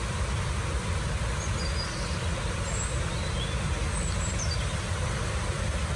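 Steady low rumble and hiss of vehicle noise, with a few faint high chirps in the middle.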